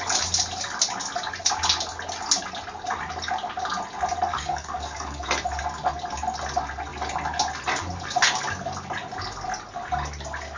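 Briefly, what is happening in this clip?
Water splashing and pouring in a plastic bucket as a fishing rod is rinsed in fresh water with a dipper.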